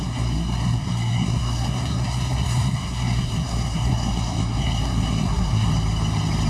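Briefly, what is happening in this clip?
Engine of an open safari vehicle running steadily as it drives through the bush, a low even drone.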